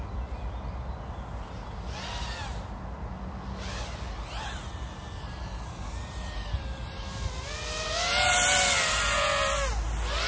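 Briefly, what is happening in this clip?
FPV racing quadcopter's electric motors whining, the pitch sliding up and down as the throttle changes and the quad swoops past.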